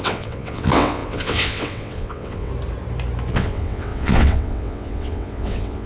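Two sharp thumps, like a door knocking shut, about three and a half seconds apart over a steady low hum.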